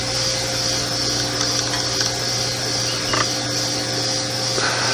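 Steady electrical hum with a faint hiss behind it, and a faint soft knock about three and a half seconds in as a glass canning jar is set down on a folded towel.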